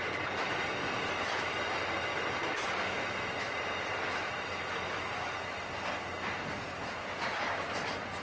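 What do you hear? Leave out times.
Coal train's hopper wagons rolling past over a bridge, their wheels clicking over rail joints above a steady rolling rumble, with a faint steady high ringing.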